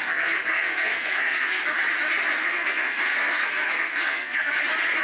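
A flock of mallards quacking, many calls overlapping in a steady chorus without a break.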